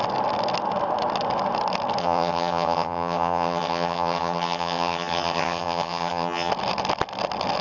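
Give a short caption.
Skateboard wheels rolling over rough asphalt while being towed, mixed with the small engine of a Doodlebug DB30 mini bike running ahead.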